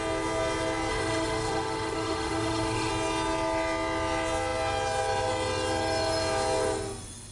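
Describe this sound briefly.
Train air horn sounding long, steady chords: one held blast over a low engine rumble, a short changing stretch.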